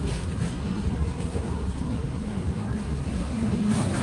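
Steady low rumble of passing street traffic, with an engine hum that swells near the end.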